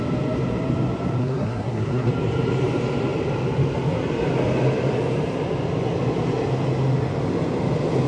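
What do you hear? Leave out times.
Taiwan Railway EMU800-series electric commuter train pulling out of an underground station, its traction motors whining in rising tones as it gathers speed over a steady low hum and wheel rumble.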